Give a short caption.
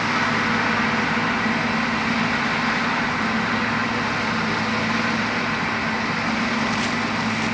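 Crawler bulldozer's diesel engine running steadily as the dozer shoves dirt.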